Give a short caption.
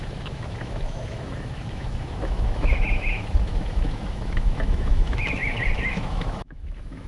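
Water draining out through the drain of a cooler packed with live crawfish: a steady trickling patter over a low rumble.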